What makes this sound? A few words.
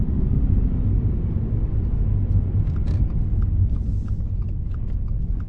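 car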